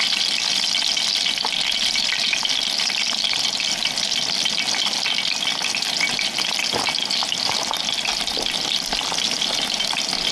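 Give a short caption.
Trout frying in oil in a cast-iron skillet: a steady crackling sizzle.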